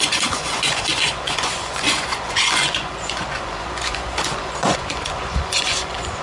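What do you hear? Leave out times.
Packaging being handled: a cardboard chocolate box opened and a wrapped chocolate picked out, heard as a string of short crinkles, rustles and clicks.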